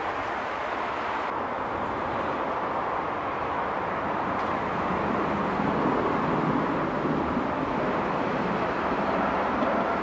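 Steady hum of city street traffic.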